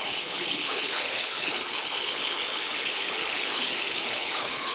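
Kitchen tap running into a stainless steel sink while a pot of boiled ditalini pasta and its cooking water is tipped out into a plastic colander, making a steady, even hiss of water.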